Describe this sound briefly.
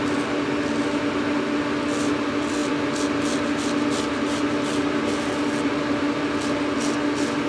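Straight razor scraping through lathered stubble in a run of short strokes, over a steady mechanical hum.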